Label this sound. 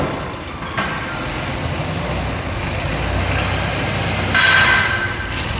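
forklift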